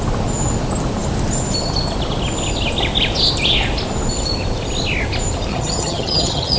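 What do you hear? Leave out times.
Small songbirds singing in woodland: runs of quick, falling chirps repeated in series, with thin high notes above them, over a steady low background rumble.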